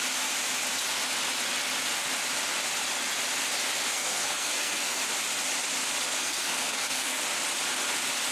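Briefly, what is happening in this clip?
Automatic rebar straightening and cutting machine running: a loud, steady whirring hiss from its rotating straightening drum as the wire feeds through, with a faint steady hum underneath.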